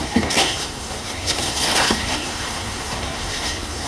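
A few light plastic clicks and knocks, the sharpest about half a second in, as a plastic trim cover beside a VW Touran's rear light cluster is lifted and its clips let go.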